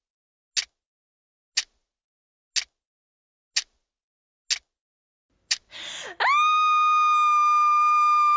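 A clock ticking once a second, six ticks, then a quick rush of breath and a woman's loud, long scream that swoops up and holds one high pitch.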